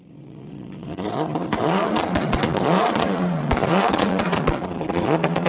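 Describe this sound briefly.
An engine revving up and down several times.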